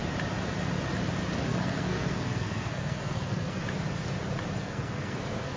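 Steady outdoor background noise with a low rumble, like distant road traffic, and a faint high steady tone.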